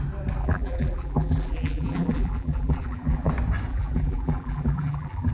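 Marker pen writing on a whiteboard: a run of short, irregular scratchy strokes as words are written out.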